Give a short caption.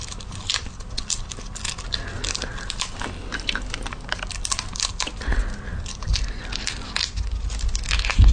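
Snake fruit (salak) peeled by hand: its thin, scaly skin cracking and crackling in many small, sharp snaps close to the microphone, with a few dull thumps of handling.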